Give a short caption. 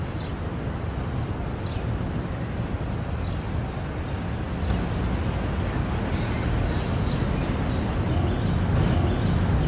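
Outdoor street ambience.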